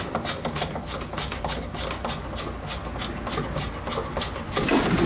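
Steel nut being screwed by hand onto the Remington 740 Woodsmaster's threaded tube: light metallic ticking and rubbing, several ticks a second, as the nut works past the first set of threads onto the second.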